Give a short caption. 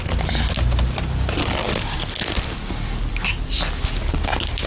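Irregular rustling and crinkling close to the microphone, with scattered scratchy scrapes and a low rumble underneath.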